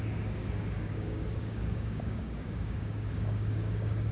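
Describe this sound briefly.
A steady low mechanical hum, like a motor running at a constant speed, over an even outdoor background noise.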